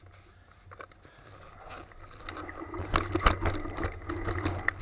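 Mountain bike riding a dirt forest trail: a steady low rumble at first, then from about three seconds in the bike rattles and clatters over roots and rough ground, with many sharp knocks.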